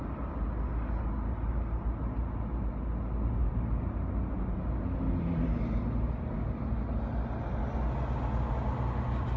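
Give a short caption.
Car driving on a city road, heard from inside the cabin: a steady low rumble of engine and tyre noise.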